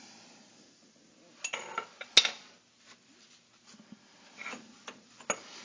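Steel hand tools and axle parts clinking and clanking as they are picked up and set down, with one sharp metal clank about two and a half seconds in and a brief squeak near the end.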